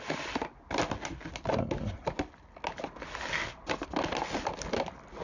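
Shiny printed plastic wrapping on a firework cake crinkling and crackling as it is handled and turned over, in irregular runs of sharp crackles with short pauses between.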